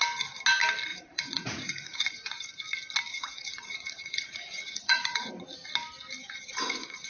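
A spoon stirring a thick cream-and-yogurt marinade in a glass bowl, with a soft wet stirring noise and irregular clinks of the spoon against the glass that ring briefly. The loudest clinks come about half a second in and about five seconds in.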